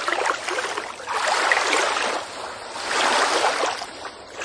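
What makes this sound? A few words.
water waves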